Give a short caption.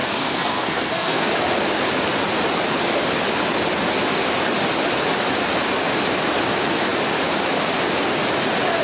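Waterfall and the stepped cascades below it.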